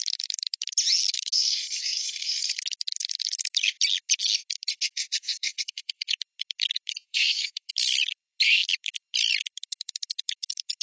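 Edible-nest swiftlet call recording used to lure swiftlets into a bird house: dense, high twittering chatter shot through with rapid clicks, giving way near the end to a steady series of short chirps, about three a second.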